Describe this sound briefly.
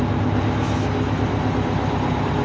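Detroit Diesel two-stroke V8 fire-truck engines running, one revving up and down as the truck pulls away.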